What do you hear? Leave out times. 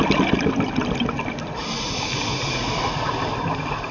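Scuba regulator breathing underwater.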